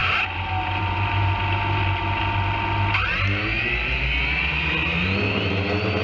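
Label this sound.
drone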